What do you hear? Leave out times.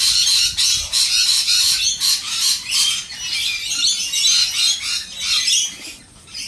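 A group of lorikeets chattering and calling in a dense, rapid stream of high-pitched squawks, coming in busy bouts with a few short lulls.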